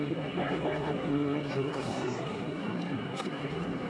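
UTVA Lasta 95 light trainer's piston engine and propeller running as a steady drone as the aircraft flies past, with faint voices underneath.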